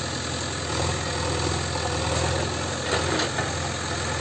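Diesel engine of a JCB 3DX backhoe loader running steadily under load as the backhoe works. It grows a little louder about a second in.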